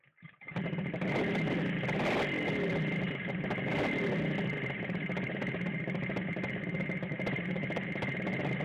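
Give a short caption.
Kawasaki H2A 750SS Mach IV's two-stroke triple running loud and steady.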